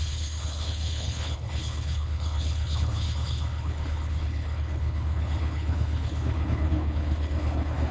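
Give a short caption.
Diesel freight locomotives running under power with a steady deep engine rumble.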